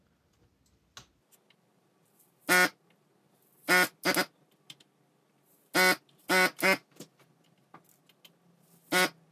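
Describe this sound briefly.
Hakko FR-300 desoldering gun's vacuum pump firing in short pitched pulses as the trigger is pulled, sucking molten solder off circuit-board pads.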